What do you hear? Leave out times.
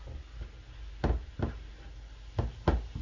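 A wooden spatula stirring ground-meat kefta and onion in a nonstick frying pan, with irregular knocks and scrapes against the pan over a faint sizzle.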